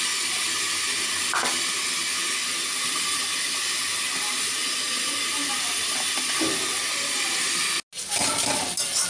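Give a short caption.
Flat beans sizzling as they fry in a wok.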